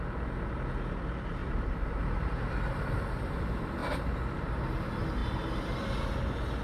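Heavy diesel engines of a Kobelco SK220 excavator and a dump truck running steadily, a low, even rumble. A single sharp knock sounds about four seconds in.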